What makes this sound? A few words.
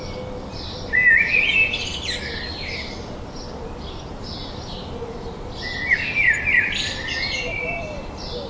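bird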